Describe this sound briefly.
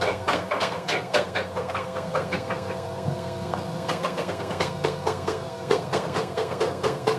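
Hand work fitting screws and a pivoting latch onto a wooden box.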